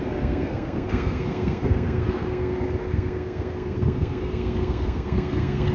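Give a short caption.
Optare Metrodecker battery-electric double-decker bus driving off, with a steady hum over low road and tyre rumble.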